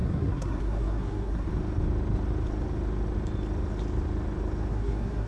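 Steady low rumble of outdoor background noise with a faint steady hum through it and a few faint clicks.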